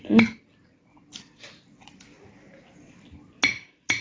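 Close-up mouth sounds of chewing rice, beans and fried fish, then two sharp clicks of a metal spoon against the plate near the end.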